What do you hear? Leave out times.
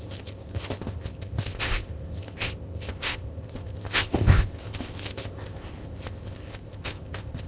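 Loose potting soil being scraped up and handled on a cardboard sheet.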